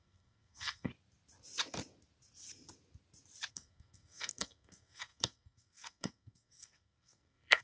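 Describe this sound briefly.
Pokémon trading cards being flipped through one at a time, the cards sliding and flicking against each other in short, crisp snaps.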